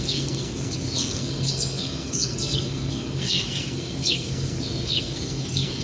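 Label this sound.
birds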